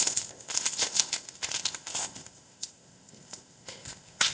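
Clear plastic bag holding small white plastic marbles crinkling as it is handled and opened, most densely in the first two seconds or so. A few light, sharp clicks follow later.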